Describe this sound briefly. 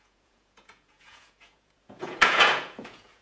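Wooden knocks as a larch board is handled and set into a wooden splitting holder: a few faint taps.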